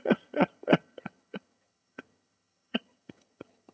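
A man laughing: a quick run of short bursts, about three a second, in the first second, then a few faint, scattered chuckles dying away.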